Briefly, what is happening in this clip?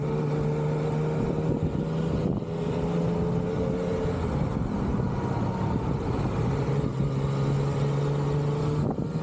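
Vehicle engine running steadily under way with a rushing hiss.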